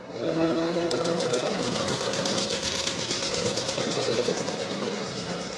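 The engine of a 1910 Humber veteran motorcycle running as it rides past, a fast, even beat over a steady hum, growing a little fainter over the last couple of seconds.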